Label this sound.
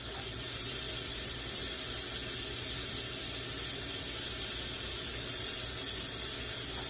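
torch flame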